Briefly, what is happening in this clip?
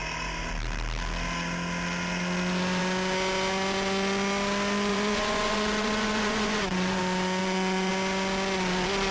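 Onboard sound of a Skip Barber open-wheel formula race car's engine at racing speed. The revs hold steady.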